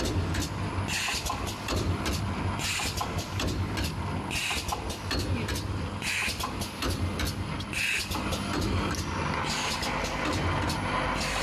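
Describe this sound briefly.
Automatic glue-bottle filling and capping machinery running.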